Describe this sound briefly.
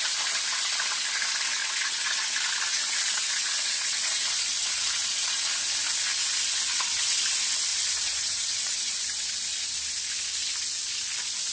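Hot oil in a steel wok sizzling as food goes in to deep-fry.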